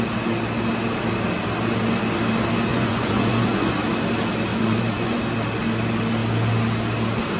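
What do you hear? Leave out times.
New York City Subway E train (R160 cars) running along the station platform and slowing to a stop.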